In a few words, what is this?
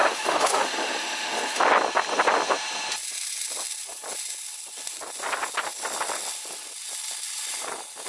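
welder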